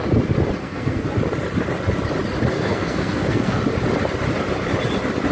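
Steady low rumble of a vehicle on the move, with no distinct events standing out.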